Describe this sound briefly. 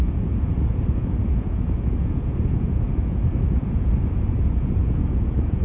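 Steady low rumble of tyre and engine noise inside a car cruising through a road tunnel, with no change in pace.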